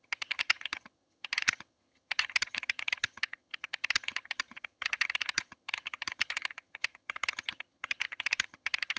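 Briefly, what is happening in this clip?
Fast, continuous typing on a QwertyKeys QK100 gasket-mount mechanical keyboard fitted with lubed and filmed Punkshoo x Gateron Root Beer Float switches on a POM plate: a rapid, dense run of keystroke clacks, broken by a few brief pauses.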